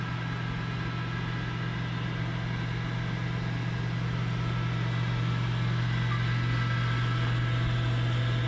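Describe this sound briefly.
Henkelman Boxer 52 chamber vacuum packing machine's pump running with a steady hum as it draws the chamber down to 99% vacuum.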